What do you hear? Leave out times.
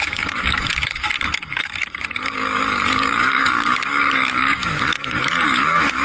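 Motocross bike engine running hard at speed, its pitch rising and falling with the throttle and gear changes.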